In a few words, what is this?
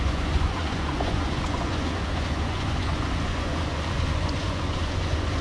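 thunderstorm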